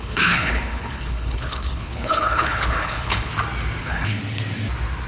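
Hand-kneaded slime squishing, with one loud squelch about half a second in, then small sticky clicks and crackles as a hand presses into a tub of mixed slimes.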